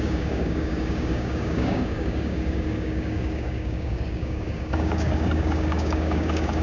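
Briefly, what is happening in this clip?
Diesel engines of a Shantui crawler bulldozer and a dump truck running at a steady drone.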